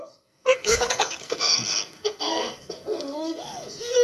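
A toddler girl laughing and giggling, with a short break to silence about half a second in.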